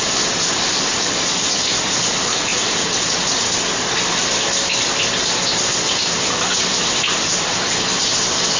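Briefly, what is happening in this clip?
Steady rush of running water, as from a shower or tap, with a few faint clicks over it.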